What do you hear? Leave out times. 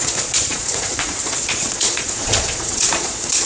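Footsteps of several people walking on a hard tiled hallway floor.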